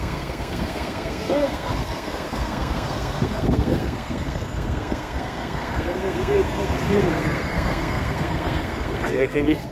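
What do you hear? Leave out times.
Kato 50-ton mobile crane's diesel engine running steadily while it hoists a load, with faint voices in the background.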